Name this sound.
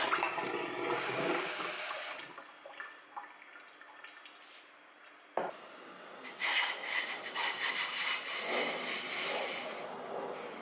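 water tap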